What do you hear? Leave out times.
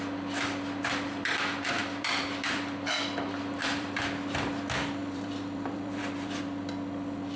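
Chef's knife chopping pork fatback finely on a plastic cutting board.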